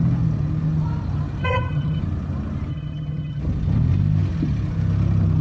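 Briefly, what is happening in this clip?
Motor vehicle engine running, its pitch rising and falling.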